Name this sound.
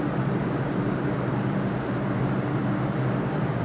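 subway train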